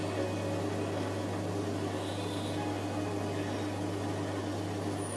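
Metal lathe running with a steady hum as a twist drill in the tailstock bores into the end of a spinning brass rod.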